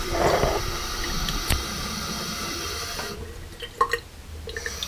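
Tap water running from a bathroom faucet into a porcelain shaving-soap bowl, wetting the hard shaving soap before lathering; the flow stops abruptly about three seconds in, followed by a few light clicks of the tap lever and bowl.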